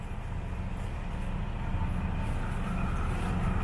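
Diesel railcar engine running steadily, a low rumble heard from inside the passenger cabin while the train stands at the platform.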